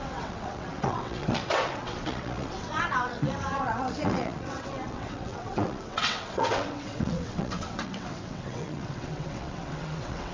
Ln., Zhongshan Rd., Tamsui Dist., New Taipei City - Traditional Market
Small alley, Traditional Market, Traffic Sound
Sony PCM D50